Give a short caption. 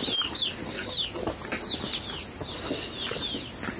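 Chickens peeping faintly.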